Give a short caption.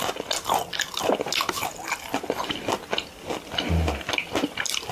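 A person biting into and chewing boneless fried chicken.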